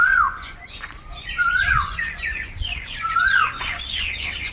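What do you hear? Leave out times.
Asian koel calling.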